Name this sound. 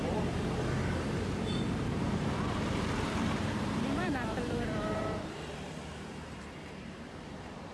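traffic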